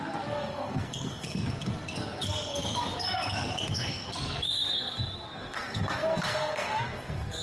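Basketball players' sneakers squeaking on a hardwood gym floor in short, high chirps, the loudest a little before four and a half seconds in, with a ball being dribbled in quick bounces near the end.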